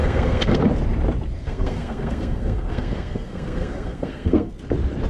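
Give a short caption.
Mountain bike riding fast down a dirt bike-park trail: tyres rolling on dirt, the bike and chain rattling over the bumps, with wind rumbling on the microphone. The noise drops away briefly a few times.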